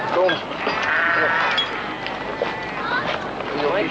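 A sheep bleating once, a single call lasting under a second about a second in, amid people's voices.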